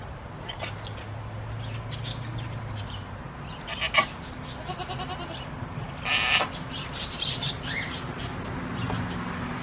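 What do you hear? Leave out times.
Goats in a pen.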